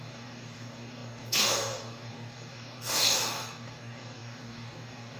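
A man's forceful breaths while pressing a barbell overhead: three hissing exhalations, each about half a second long, roughly every one and a half seconds. Under them runs a steady low hum.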